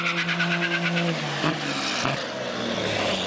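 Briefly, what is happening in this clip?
Diesel pickup doing a burnout.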